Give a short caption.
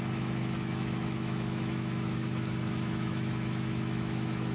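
Enstrom 280 helicopter's four-cylinder Lycoming piston engine and rotors heard from inside the cabin in flight, a loud steady drone that holds one even pitch throughout.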